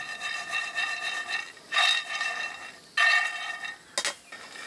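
Peanuts dry-roasting in a frying pan on a small gas stove, the pan shaken and scraped against the burner's metal pan support with a ringing scrape that is loudest about two and three seconds in, followed by a couple of sharp clicks.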